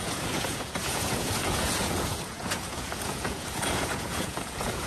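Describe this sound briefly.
Large broad leaves rustling and leaf stalks snapping as dong leaves are picked by hand in dense undergrowth.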